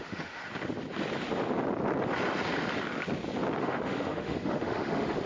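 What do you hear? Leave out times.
Wind rushing over the microphone of a camera carried by a moving skier, together with skis scraping and hissing over packed snow.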